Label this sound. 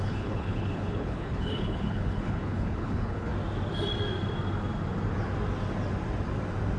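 ambient noise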